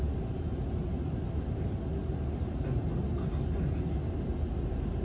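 Steady low rumble of a city bus in motion, its engine and road noise heard from inside the passenger cabin.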